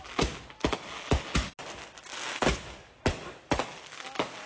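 Consumer fireworks going off: an irregular string of sharp bangs, about ten in under five seconds, with crackling hiss between them.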